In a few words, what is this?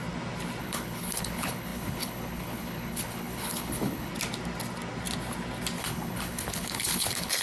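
foil wrapper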